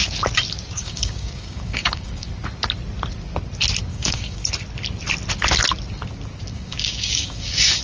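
Freshly caught rohu flapping on a wet mesh net: scattered wet slaps, clicks and crackles, with louder slaps about four and six seconds in and a short rustle near the end.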